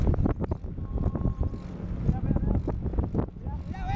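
Wind rumbling on the microphone and the rattle and clatter of a bicycle ridden over asphalt, with irregular knocks throughout.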